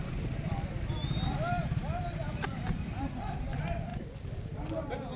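Several men's voices talking over one another in a street crowd, not picked up as words, over a steady low rumble. There is one sharp click about two seconds in.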